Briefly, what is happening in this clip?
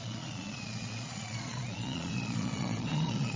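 Small cordless battery drill boring slowly into hard jackfruit root wood, its motor whine wavering in pitch under load.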